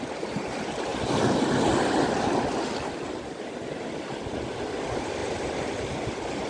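Small sea waves washing onto a rocky, pebbly shore, swelling twice: once about a second in and again near the end.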